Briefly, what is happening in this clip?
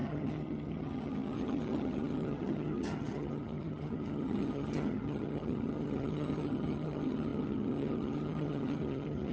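JZC350 drum concrete mixer running, its drum turning with a steady mechanical rumble and clatter.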